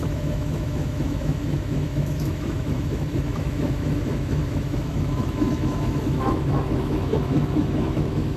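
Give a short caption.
Interior of a moving passenger train: a steady low rumble of the carriage running along the track.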